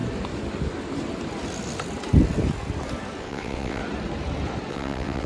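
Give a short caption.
Busy city street ambience.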